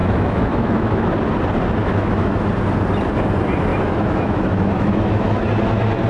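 Racing powerboat engines droning steadily out on the course, with a low steady hum underneath.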